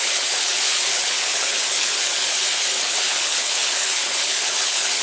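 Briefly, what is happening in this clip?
A few faint clicks.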